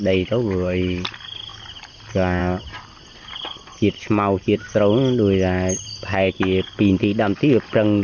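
A person talking in short bursts over a steady, high-pitched chirring of insects.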